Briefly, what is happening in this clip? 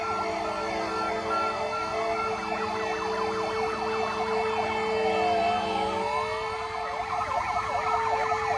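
Several emergency-vehicle sirens sounding together, their wailing pitches sliding up and down across one another over a steady held tone.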